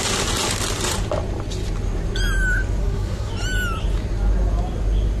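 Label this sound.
kitten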